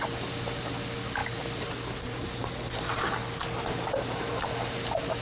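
Close-up mouth sounds of a person chewing grilled wagyu beef topped with sea cucumber innards, mouth closed: irregular small wet clicks and smacks, more frequent in the second half.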